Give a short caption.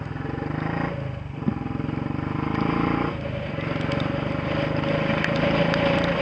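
Royal Enfield single-cylinder motorcycle pulling away and riding in traffic, engine and wind noise rising in loudness as it gathers speed.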